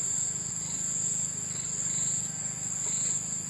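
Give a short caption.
Steady, high-pitched drone of insects calling without a break, with a faint low hum underneath.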